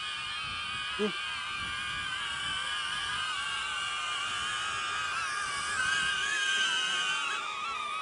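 Two small quadcopter selfie drones, a DJI Neo and a HoverAir X1, hovering and descending overhead, their propellers making a high, wavering whine of several pitches at once. The pitches shift near the end.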